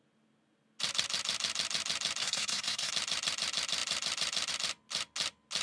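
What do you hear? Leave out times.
Nikon D750 DSLR shooting a continuous burst.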